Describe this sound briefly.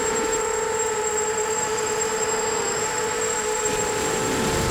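Brushless motors and propellers of a 250-size FPV racing quadcopter whining at a steady pitch, heard up close through the onboard camera.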